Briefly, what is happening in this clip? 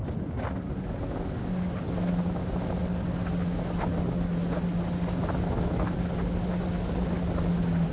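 Jet ski engine running under way, with wind buffeting the microphone.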